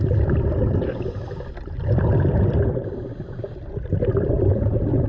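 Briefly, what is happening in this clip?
Scuba diver's regulator breathing heard underwater.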